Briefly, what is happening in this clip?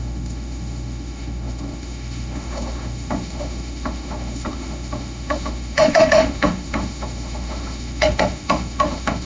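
Butter melting with a faint sizzle in a nonstick frying pan while a slotted spatula pushes it around. The spatula knocks and scrapes against the pan.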